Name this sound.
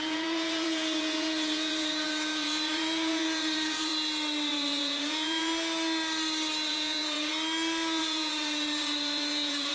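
multitool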